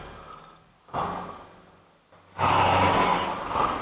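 A man breathing close to the microphone: a faint short breath about a second in, then a longer, louder breath out lasting over a second.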